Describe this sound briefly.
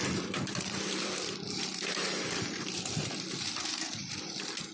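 Bicycle rattling over a rough road: irregular sharp clicks and ticks over a steady hiss of riding noise.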